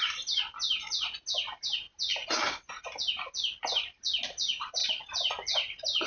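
A small bird chirping over and over, about three short falling chirps a second. A brief, louder noisy sound comes about halfway through.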